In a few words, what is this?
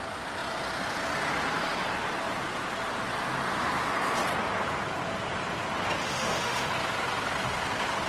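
traffic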